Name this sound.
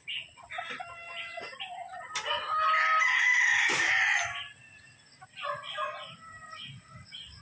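rooster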